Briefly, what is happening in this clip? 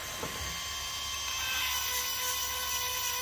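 Cordless rotary tool with a grinding stone whining steadily as it sharpens chainsaw cutter teeth.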